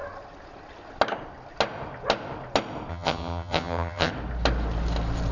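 Hammer striking a metal plate held over a new cutlass bearing, driving the bearing into the boat's shaft tube: about eight sharp metallic blows, roughly two a second, starting about a second in. A low steady rumble comes in near the end.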